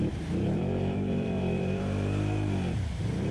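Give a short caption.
Can-Am Outlander 850 XMR ATV's V-twin engine running under load while being ridden, its pitch climbing and falling with the throttle. Several quick deep revs come in the later part.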